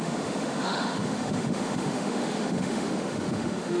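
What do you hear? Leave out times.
Wind rumbling on the microphone over the wash of the ocean.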